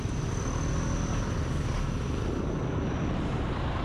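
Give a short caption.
Steady low rumble of road-vehicle noise, engine and tyres.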